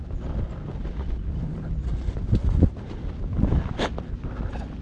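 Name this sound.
footsteps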